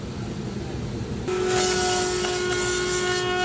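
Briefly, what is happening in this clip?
Steady machine hum with scattered sharp clicks and taps as boards are handled.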